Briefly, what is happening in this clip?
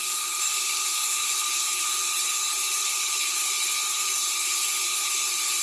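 Power drill running with its bit against the base of a brass bullet casing held in a vise.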